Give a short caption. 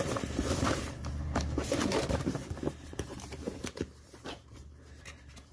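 A cardboard mailer box being handled and its lid closed and pressed down: rustling, scrapes and light taps that thin out to a few sparse clicks.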